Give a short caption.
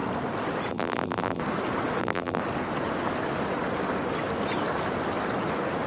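Shallow stream water running steadily among rocks, with a few faint, short high bird chirps now and then.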